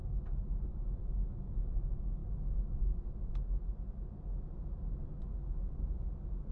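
Steady low rumble of a car's engine and tyres on a wet road, heard from inside the moving car's cabin, with three faint ticks.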